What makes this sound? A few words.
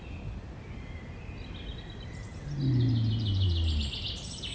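lion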